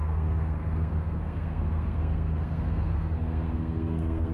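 Steady low mechanical hum, like an engine or motor running at a distance, with higher tones joining in about three seconds in.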